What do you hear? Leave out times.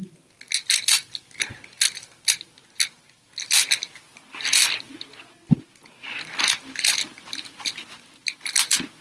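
A 3x3 speedcube being turned by hand.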